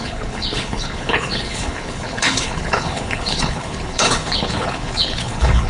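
Metal spatula clinking and scraping against a metal wok while stirring braised chicken feet, with two sharper clinks about two and a half and four seconds in.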